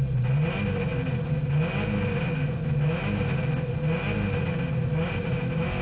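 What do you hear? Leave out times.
Subaru Impreza N4 rally car's turbocharged flat-four engine, heard from inside the cabin, its revs rising and dropping several times.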